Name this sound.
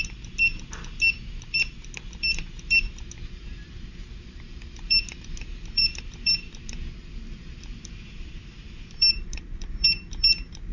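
barcode scanner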